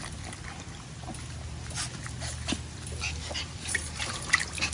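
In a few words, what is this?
puppy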